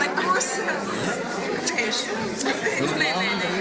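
Several people talking over one another around a table: overlapping group chatter in a room.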